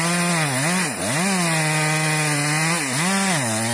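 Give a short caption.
Stihl MS 462 two-stroke chainsaw cutting through a log at high revs, its engine pitch wavering up and down under the load of the cut.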